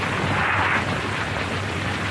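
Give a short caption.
Steady rushing noise like rain, with scattered crackles, on an old black-and-white film's soundtrack.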